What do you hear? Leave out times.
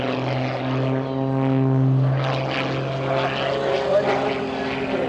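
Extra 300 aerobatic plane's six-cylinder piston engine and propeller running at steady power in flight, a continuous drone that holds its pitch.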